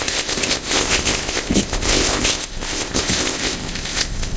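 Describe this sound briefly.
Plastic packaging crinkling and rustling: a grey poly mailer bag and bubble wrap being handled and cut open with scissors, a continuous run of irregular small crackles.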